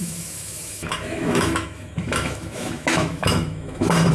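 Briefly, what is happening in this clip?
Aluminium pressure cooker and its lid clanking as they are handled and the cooker is opened: about ten sharp metal knocks and clinks in scattered clusters.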